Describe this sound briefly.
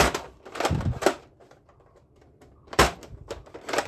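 Hard plastic clicks and clacks from a Nerf Mega DoubleBreach toy blaster being handled and its mechanism worked.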